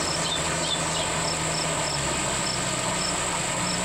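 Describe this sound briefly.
Crickets chirping in a steady, evenly repeating rhythm over a constant low hum.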